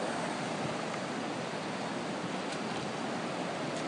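Steady rush of ocean surf and shallow water washing over a rocky reef, with a few faint ticks.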